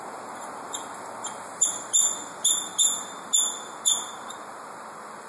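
A series of short, high-pitched animal chirps: two faint ones, then six loud ones about half a second apart, over a steady hiss.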